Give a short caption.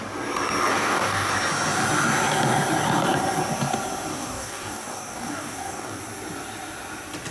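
Model railmotor (IDR Models Victorian Railways DERM) running laps on the track, its electric motor whirring and its wheels clicking on the rails.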